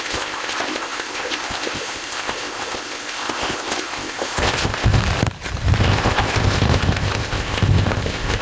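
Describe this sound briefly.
Heavy rain falling steadily: an even hiss dotted with the ticks of single drops.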